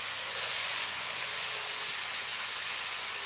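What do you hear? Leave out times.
KATO N-scale model train running on an elevated plastic viaduct track: a steady high-pitched hiss and whir from its motor and wheels that swells as it passes and fades away after the midpoint.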